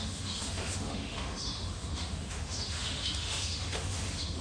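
Small birds chirping repeatedly, short high descending calls about twice a second, over a low steady rumble.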